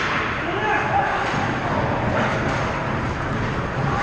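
Ice hockey play at the goal: a sharp crack of a hit at the start, then skates scraping the ice and players' voices calling out.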